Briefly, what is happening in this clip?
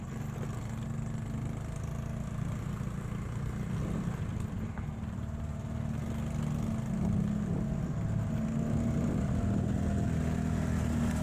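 Motorcycle engine running steadily while riding, with road and wind noise.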